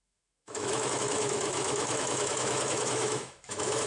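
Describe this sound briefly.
Electric sewing machine stitching in fast runs while a binding is sewn round a knit neckline.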